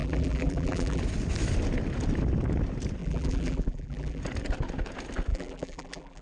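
Commencal Meta AM V4 Race mountain bike riding over a loose, stony trail: tyres crunching on gravel, many sharp knocks and rattles from the bike, and wind rushing over the microphone. The noise gets quieter from about three and a half seconds in.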